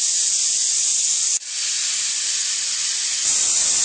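Pressure cooker whistle: steam hissing hard out of the weight valve on the lid, the sign that the cooker has come up to pressure. It breaks off sharply about one and a half seconds in, starts again, and is a little louder near the end.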